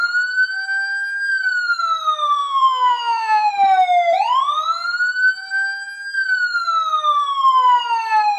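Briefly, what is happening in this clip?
Emergency vehicle siren, loud and close, sounding in a slow wail.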